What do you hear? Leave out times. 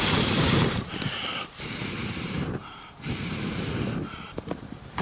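A person blowing long, hard breaths onto smouldering kindling to coax a campfire into flame.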